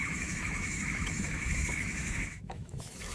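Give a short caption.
Wind buffeting the microphone and water lapping and splashing against a small fishing boat's hull as it drifts.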